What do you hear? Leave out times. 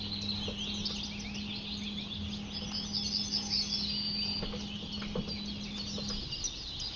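Many small birds chirping and twittering in a dense, high chorus over a light hiss.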